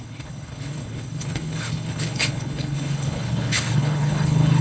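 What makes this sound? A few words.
engine hum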